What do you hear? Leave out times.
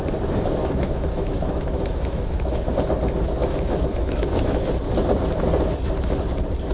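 Shonan Monorail 5000 series suspended monorail car running at speed, heard from inside the cab: a steady low rumble from the rubber-tyred running gear.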